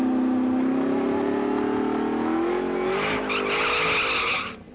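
Chevrolet Camaro ZL1's supercharged V8 revving higher and higher in a burnout. From about three seconds in, the rear tyres spin and squeal in smoke. The sound cuts off suddenly near the end.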